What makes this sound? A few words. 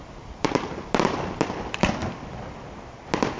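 fireworks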